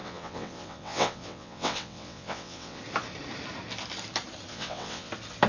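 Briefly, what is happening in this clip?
Clear plastic shrink-wrap crinkling and rustling as a sealed Topps Tier One trading-card box is unwrapped by hand, with scattered light taps of the cardboard box.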